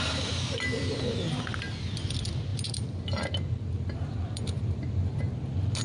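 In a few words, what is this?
metal parts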